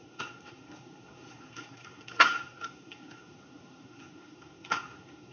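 About four short clicks and knocks of a circuit board and plastic antenna-analyzer case being handled and pressed together, the loudest about two seconds in.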